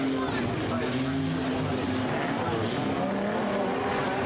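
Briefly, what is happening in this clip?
Several banger-racing cars' engines revving together on a dirt track, their pitches rising and falling and overlapping as the cars race and jostle.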